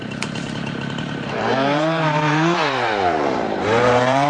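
Gas chainsaw engine revving: it picks up to high speed about one and a half seconds in, drops back briefly in the middle, then revs up again and holds.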